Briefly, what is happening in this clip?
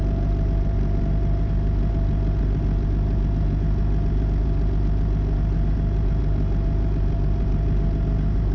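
Loader tractor engine running steadily as the tractor drives along the road: a deep, even drone with a thin steady whine held over it.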